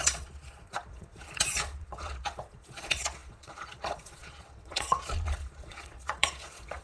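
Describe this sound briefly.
Pestle and spoon pounding and tossing shredded bamboo shoots and herbs in a mortar to mix them.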